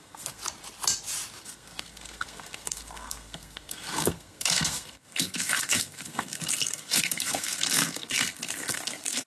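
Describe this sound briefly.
Slime squeezed and kneaded by hand.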